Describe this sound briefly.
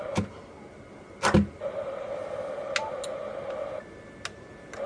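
Yaesu ham transceiver scanning FM repeater memory channels.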